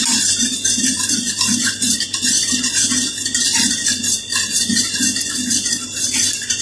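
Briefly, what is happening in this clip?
A wire whisk clicking and scraping against the inside of a stainless steel saucepan as milk and cream are stirred: a faint, rapid, irregular run of small metallic ticks.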